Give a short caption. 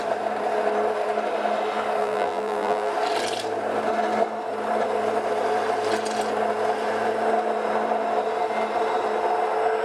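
Handheld immersion blender running steadily at a constant speed, puréeing a tomato-based curry sauce in a stainless steel bowl. A few short knocks come through over the motor.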